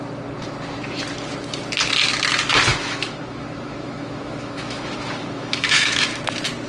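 Seasoning shaken from a plastic shaker jar onto raw steaks: two spells of quick rattling shakes, one about one and a half seconds in with a sharp knock in the middle, the other about five and a half seconds in. A steady low hum runs underneath.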